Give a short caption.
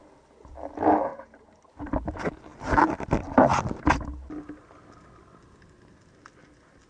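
Underwater water noise against a camera housing while a speared little tunny is brought in on the shaft line.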